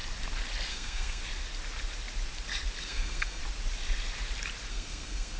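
Stand-up paddle blade stroking through calm sea water: a strong, short splash right at the start, then a few fainter splashes, over a steady low wind rumble on the microphone.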